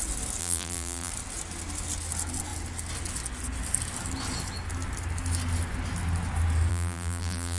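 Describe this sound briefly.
Pressure-washer jet hissing and spattering against the oily engine block and fittings of an Ursus C-330 tractor.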